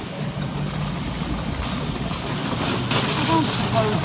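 Supermarket background noise: a steady low hum with general store noise. A voice starts near the end.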